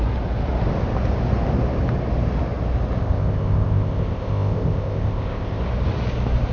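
Steady wind noise on the microphone over the continuous wash of sea surf on a rocky shore.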